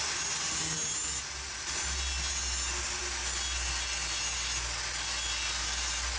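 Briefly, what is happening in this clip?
Electric angle grinder with an abrasive disc grinding along the teeth of a steel saw blade, a high-pitched grinding hiss in repeated short passes that swell and fall with each stroke.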